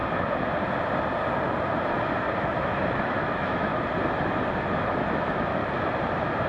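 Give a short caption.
Container freight train running across a high railway bridge, heard from afar as a steady rolling noise of wheels on rails that swells slightly as the train comes onto the bridge.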